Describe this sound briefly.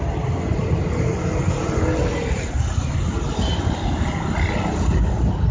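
Busy street traffic noise: a steady low rumble of vehicles running and passing.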